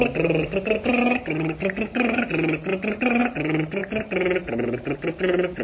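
A singer's wordless vocal warm-up: quick runs of short pitched vocal sounds, about three or four a second, moving up and down in pitch.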